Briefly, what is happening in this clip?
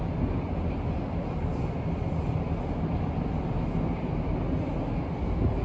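Moscow Metro train running between stations, heard from inside the carriage: a steady rumble of wheels and running gear with a faint high whine.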